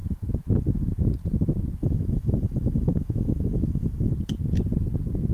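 A carving knife shaving a small hand-held wooden figure, close up: a continuous crackling, rubbing scrape, with a couple of sharp ticks near the end.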